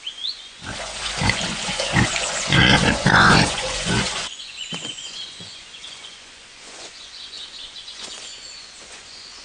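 Pig grunting as it roots through garbage, loudest about three seconds in, cutting off suddenly about four and a half seconds in; after that only quiet outdoor background.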